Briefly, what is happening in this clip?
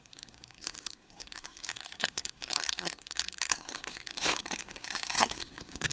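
Trading card pack wrapper being torn open and crinkled by hand.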